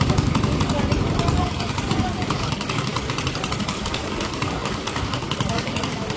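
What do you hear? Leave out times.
Small 7 hp racing-boat engines running steadily at idle, a continuous low drone with a rapid fine pulse.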